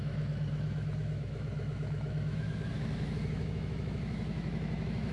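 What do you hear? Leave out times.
Harley-Davidson Road King's V-twin engine running as the motorcycle pulls away and gets under way, engine speed rising and dipping a few times.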